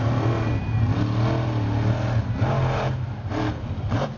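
Monster truck engines racing on a dirt track, revving up and down in repeated surges under a steady low drone, fading somewhat near the end.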